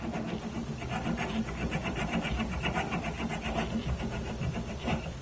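Sandpaper strip rubbed back and forth around the cork of a clarinet tenon joint: a faint, quick, even scratching of short strokes as the newly glued cork is sanded down to fit.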